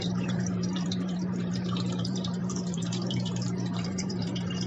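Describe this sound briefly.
Water falling and trickling into an aquarium, a constant spatter of small drips and splashes over a steady low hum.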